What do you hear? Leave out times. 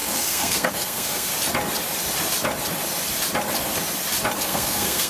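Mechanical punch press stamping small metal drawer-lock parts, striking at a quick, regular pace over a loud, steady hiss of workshop machinery.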